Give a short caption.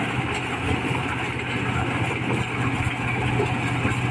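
Mobile corn sheller running steadily under load, its engine and threshing drum shelling unhusked corn ears, with the kernels streaming out of the chutes.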